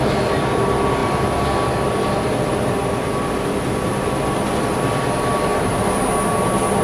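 Screw-press water squeezer (dewatering machine for plastic film and PP woven bag flakes) running steadily: a continuous mechanical drone with a thin high whine over it. One light knock just after the start.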